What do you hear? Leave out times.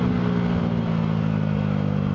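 Yamaha sport motorcycle engine under way, heard from the rider's position.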